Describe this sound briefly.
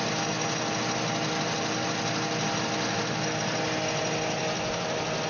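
Altair 8-inch floppy disk drive running with the computer: a steady mechanical hum and whir.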